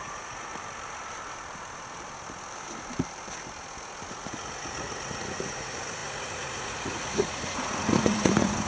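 Audi A6 Allroad's 3.0 TDI V6 diesel engine running at low revs as the car crawls through snow, growing louder as it comes close. A few sharp clicks near the end.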